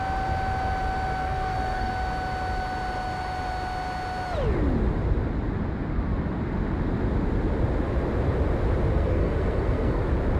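RC plane's motor and propeller whining at steady throttle, then throttled back about four and a half seconds in so the whine slides down in pitch and stops, leaving only the rush of wind. The motor spools up again right at the end.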